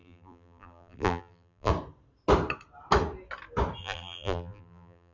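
A run of about six sharp knocks, evenly spaced roughly two-thirds of a second apart, with a brief metallic ring a little past the middle.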